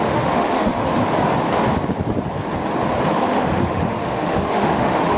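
Torrential rain pouring down onto a street, a steady dense hiss, with strong wind buffeting the microphone in low gusty rumbles.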